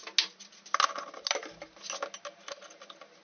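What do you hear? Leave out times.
Irregular metallic clicks and knocks of lathe parts being handled as a wood blank is clamped in a scroll chuck with its chuck key and the tool rest is set.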